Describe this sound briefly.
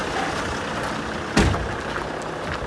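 Toyota Coaster minibus's 1HD 4.2-litre straight-six diesel idling steadily.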